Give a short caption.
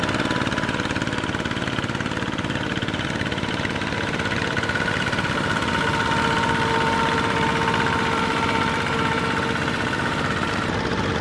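Single-cylinder Kubota ZT diesel engines of two-wheel walking tractors running steadily under load, a knocking chug with a slowly wandering whine on top, as their cage wheels work through a flooded rice paddy.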